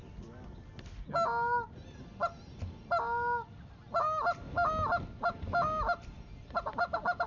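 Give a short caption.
Loud goose honks: a few single honks.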